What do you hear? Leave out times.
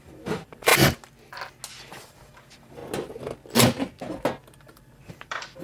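Screws being backed out of a steel electrical panel cover with a cordless drill, with a few sharp metallic knocks and clatters as the cover is handled.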